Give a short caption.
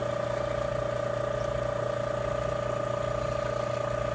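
Steady hum of an aquarium air pump driving a sponge filter and a corner filter, with the fizz of bubbles rising through the water.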